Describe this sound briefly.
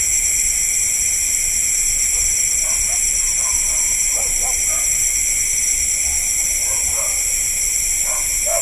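Night insect chorus of crickets and cicadas: a steady, layered high-pitched drone.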